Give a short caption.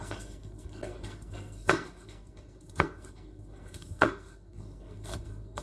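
Chef's knife slicing a garlic clove on a plastic chopping board.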